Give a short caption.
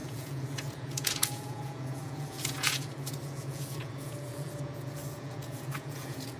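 Steady low room hum with a few scattered light rustles and taps of paper being handled.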